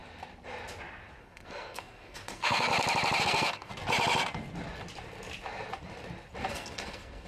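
Airsoft AK replica firing on full auto: a rapid burst of about a second, then a short second burst half a second later, with scattered single pops of other airsoft fire around them.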